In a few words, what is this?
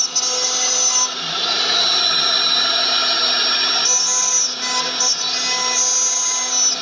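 CNC router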